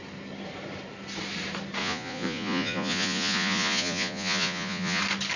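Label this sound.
plastic bag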